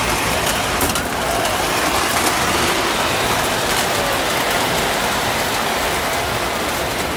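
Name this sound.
model train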